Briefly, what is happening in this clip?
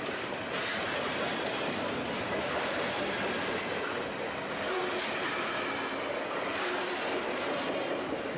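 Freight cars of a Canadian National train rolling past at close range: boxcars, centerbeam lumber flats and autoracks. Their steel wheels make a steady loud rumble and rush on the rail, with clacking over the rail joints.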